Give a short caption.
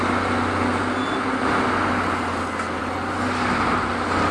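A Plasser Unimat split-head track tamping machine running steadily: a loud, constant machine noise over a low hum.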